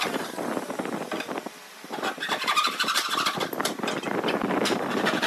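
A hand saw in a hacksaw-style frame rasping back and forth through a clamped wooden block, with a short pause about one and a half seconds in.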